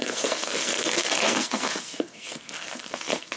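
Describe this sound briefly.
Shipping packaging being handled and torn open by hand.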